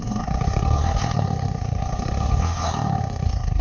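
Honda H'ness CB350's air-cooled single-cylinder engine revved through its chrome exhaust silencer, the note rising and falling back several times.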